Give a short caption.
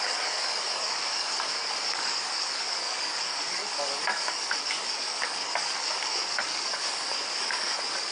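A steady, high-pitched chorus of cicadas shrilling in the trees.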